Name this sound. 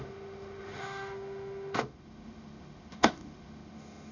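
turntable motor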